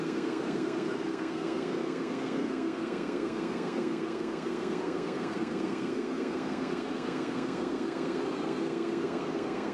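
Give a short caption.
A steady, even drone of running machinery, like a vehicle, with faint voices now and then.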